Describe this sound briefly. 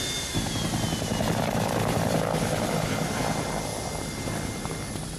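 Aircraft engines at an airport: a steady high whine over engine noise.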